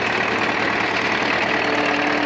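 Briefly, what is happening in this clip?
Ursus tractor's diesel engine running steadily as the tractor drives along, heard from the driver's seat.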